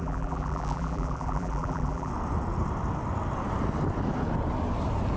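Steady low rumble of city traffic mixed with wind on the microphone, with no distinct events.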